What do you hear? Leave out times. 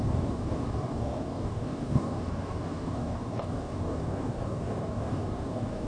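Vehicle and road noise.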